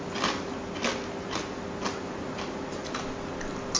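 Crisp fried potato papad being bitten and chewed: a run of faint crunches, the loudest about four seconds in.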